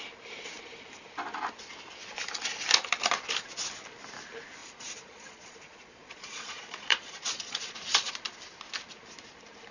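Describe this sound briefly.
A sheet of origami paper being folded and creased by hand on a cutting mat: quiet rustling and crinkling with sharper scrapes as fingers press and run along the folds.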